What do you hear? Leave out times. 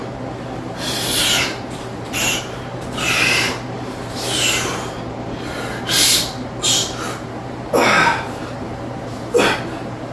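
A man breathing hard from exertion.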